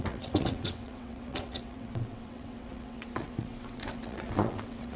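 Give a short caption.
Floor-mounted three-pedal box being set down and shifted about on the car's floor.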